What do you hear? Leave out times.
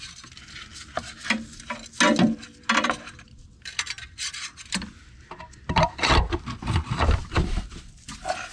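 Metal engine dipstick tube clinking, knocking and scraping against engine parts as it is fed back down into its hole in the block.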